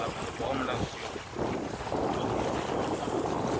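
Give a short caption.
Strong wind buffeting the microphone in gusts, over choppy reservoir water lapping at the shore.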